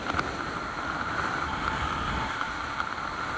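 Wind rushing steadily over a helmet camera's microphone during a parachute descent under canopy, with a few light clicks at the start.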